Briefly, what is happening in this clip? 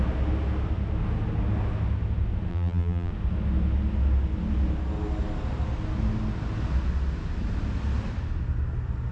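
Gardner 2V36M 36-inch double disc vertical grinder running.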